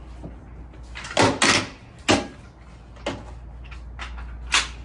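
Gunshots at an outdoor firing range: five sharp reports with brief echo, the first two in quick succession and the fourth fainter.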